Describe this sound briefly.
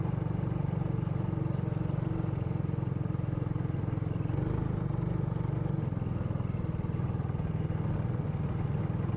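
Trailmaster Hurricane 200X mini bike's single-cylinder engine running steadily under way.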